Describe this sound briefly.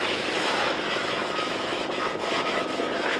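Coffee filter rubbing oil over the surface of a cast iron skillet: a quiet, steady scrubbing as the first thin coat of seasoning oil is spread on.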